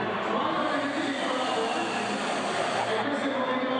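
A long drag of about three seconds on a Waro Mod box-mod vape: a steady airy hiss of air drawn through the atomizer, then cut off as the vapour is about to be exhaled. Crowd chatter runs underneath throughout.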